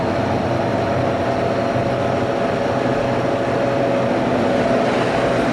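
Steady mechanical hum: a low drone with a faint higher whine above it, level and unchanging.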